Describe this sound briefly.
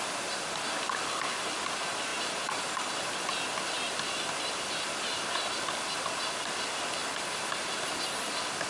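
Pileated woodpecker pecking and chiselling at a tree trunk.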